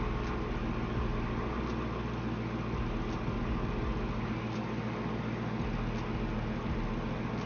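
2018 Dodge Challenger SRT Hellcat's supercharged 6.2-litre V8 idling steadily, left running after a jump start to recover its flat battery.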